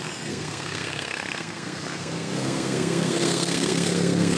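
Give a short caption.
A small motorcycle rides past close by.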